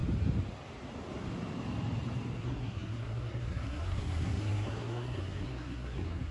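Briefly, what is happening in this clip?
Street ambience while walking: traffic sound over a low rumble.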